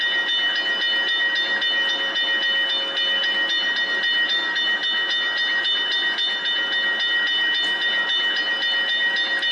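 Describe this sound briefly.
Model railroad locomotive running on the layout.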